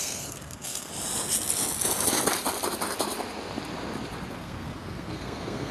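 Shingle pebbles crunching and clattering as a person scrambles on a steep pebble beach: a dense run of crackles in the first few seconds. After that comes a steady low hiss of wind and sea.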